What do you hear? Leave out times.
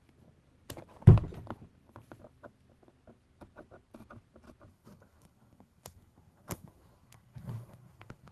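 Handling noise as a vinyl-covered seat and hand tools are moved about on a cardboard-covered bench: scattered clicks and knocks.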